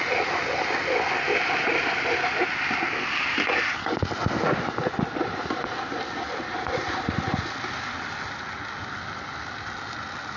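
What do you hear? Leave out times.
Onions and ginger-garlic paste sizzling in a kadhai, being fried for a curry masala, with a metal slotted spoon scraping and tapping against the pan as it is stirred.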